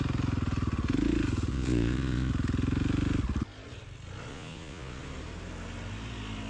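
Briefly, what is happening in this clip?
Enduro motorcycle engine running on the trail, its pitch rising and falling with the throttle.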